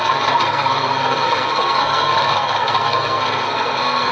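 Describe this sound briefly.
Recorded Class 50 diesel locomotive engine, an English Electric 16CSVT V16, idling steadily.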